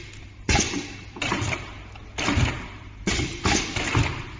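Leather panels rustling and sliding in a series of short, irregular bursts as hands push and line them up under the presser foot of a double-needle sewing machine, over a steady low hum.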